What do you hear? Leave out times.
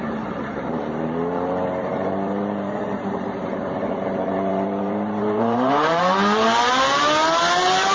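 An engine revving.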